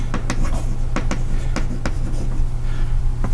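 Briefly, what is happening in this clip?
Chalk writing on a blackboard.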